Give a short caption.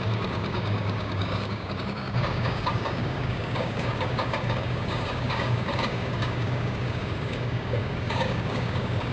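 Pulling tractors' diesel engines idling with a steady low rumble, with scattered knocks and clatter over it.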